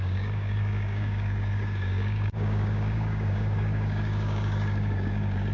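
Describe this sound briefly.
Komatsu D20 bulldozer's diesel engine running at a steady low drone that holds the same pitch throughout.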